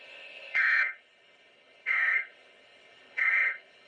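Three short, shrill data bursts about 1.3 s apart, played through a weather radio's speaker: the NOAA Weather Radio SAME End-of-Message code, signalling the close of the weekly test message.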